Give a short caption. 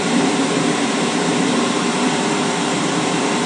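Laser cutter running an engraving job: a steady mechanical whir and hum with several held tones, as its laser head sweeps back and forth over the work.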